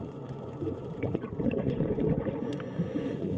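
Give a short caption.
Muffled underwater noise picked up by a submerged camera: a steady low rumble with gurgling, broken several times by short hissy surges.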